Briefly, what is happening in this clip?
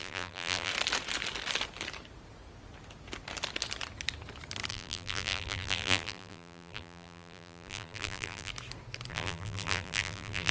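A squirrel monkey handling and tugging at the plastic wrapper of a McDonald's toy, trying to open it: bursts of crinkling and rustling that come and go with short pauses.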